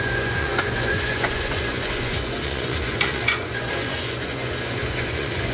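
Carbonator pump motor of a postmix soda dispenser running steadily as it fills the carbonator tank with water, with a few light clicks.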